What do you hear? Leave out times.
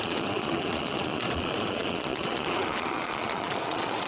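Light rain pattering.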